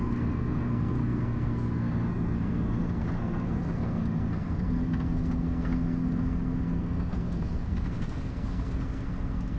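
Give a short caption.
Steady engine drone and road noise inside a moving city bus, its engine note shifting up and down a few times.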